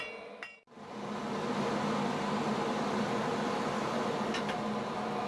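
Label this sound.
blacksmith hammer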